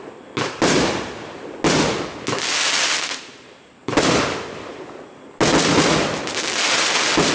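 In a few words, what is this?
firework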